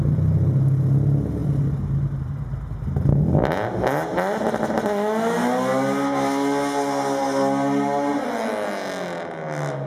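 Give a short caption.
Acura Integra GSR's engine through a Skunk2 Megapower R exhaust, loud and deep, revving repeatedly during a burnout attempt.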